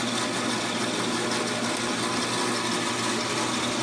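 Guide Gear homeowner-grade meat band saw running steadily, its blade cutting through a bone-in deer loin.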